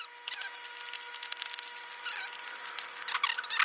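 Hand-made replica of the 1855 Yates lever can opener, its steel blade levered through a tin can's lid in short strokes: rapid scraping and tearing of thin metal, with a few squeals about three seconds in.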